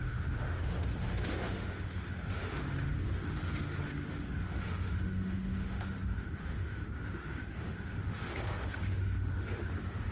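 Wind and water lapping at a rocky bay shoreline, with a faint steady low hum underneath.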